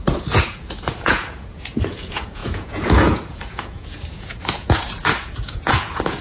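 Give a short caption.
Thin plastic mold trays crinkling and clicking as soft clay shapes are pressed and peeled out of their cavities, a run of irregular sharp crackles.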